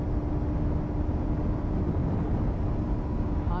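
KTM RC125's single-cylinder engine holding one steady tone at constant part throttle at highway speed, under heavy wind rush over the microphone. A man starts talking just before the end.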